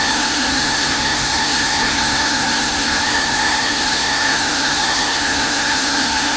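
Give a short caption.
FPV quadcopter's motors and propellers whining at a steady pitch over a loud rush of air, picked up by the onboard camera.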